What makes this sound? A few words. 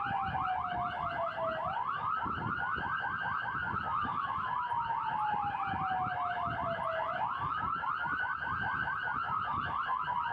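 siren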